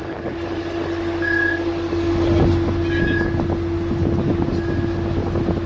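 Steady drone of ship's engines and machinery, with wind on the microphone. A short high beep repeats about every one and a half seconds.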